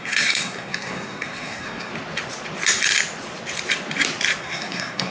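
Small metal parts of a MingYang W300L baitcasting reel clicking and tapping as they are fitted back together by hand: a sharp click about half a second in, a quick cluster of clicks around three seconds, then a few fainter ticks.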